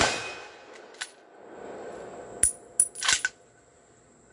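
A CZ 600 bolt-action rifle in .30-06 fires one shot right at the start, loud, with a tail of echo lasting about a second. The bolt is then worked: a click about a second in, then a quick run of sharp metal clacks around three seconds in as the next round is chambered.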